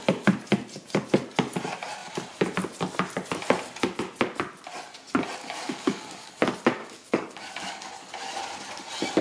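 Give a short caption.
A tortoise's shell and claws knocking against a plastic toy pickup truck and clicking on a hardwood floor: a long run of irregular clicks and clattery knocks.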